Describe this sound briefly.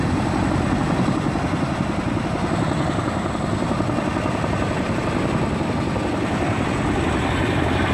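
Boeing CH-47 Chinook tandem-rotor helicopters running loud and steady: heavy rotor chop with the high whine of the turbine engines.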